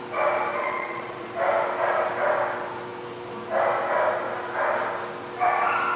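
Dogs vocalizing during rough play-wrestling: about five short growly bursts, each half a second to a second long, with gaps in between.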